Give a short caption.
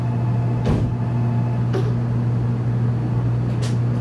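Steady low hum inside a stationary 700 Series Shinkansen car, from its onboard equipment running while it stands at the platform.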